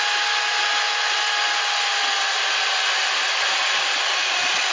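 Stihl MSE 250 C electric chainsaw with an 18-inch bar and carbide chain, running steadily at full speed: the electric motor's whine over the rattle of the chain.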